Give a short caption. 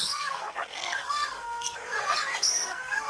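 Amazon parrots calling at close range: a loud, almost unbroken run of squawks and chattering calls that bend up and down in pitch.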